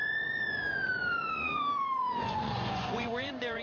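Fire truck's siren wailing: one long tone that rises briefly, then falls slowly and steadily in pitch.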